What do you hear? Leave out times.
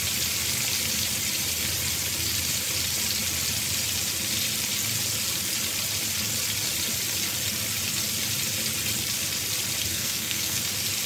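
Fish steaks frying in hot oil in a wok, a steady sizzle.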